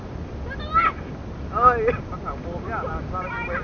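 People's voices: short calls and chatter, in brief bursts about one and two seconds in and more steadily near the end.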